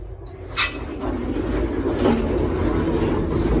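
Old Otis elevator operating: a sharp click just under a second in, then a steady mechanical rumble and rattle that builds and carries on as the car's machinery runs.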